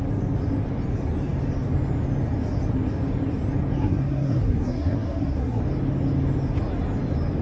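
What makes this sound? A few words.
engine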